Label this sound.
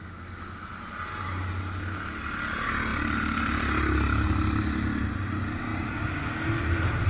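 motorcycle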